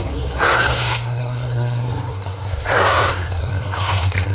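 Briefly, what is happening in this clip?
Footsteps swishing through tall meadow grass, about five brushing steps, over the steady high chirring of crickets.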